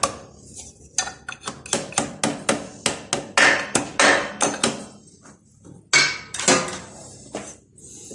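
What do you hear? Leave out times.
Hammer striking a steel drift set into the gear-shift lever housing of a Yağmur 510 tiller gearbox. The blows come in quick bursts of several ringing metal-on-metal strikes with short pauses between.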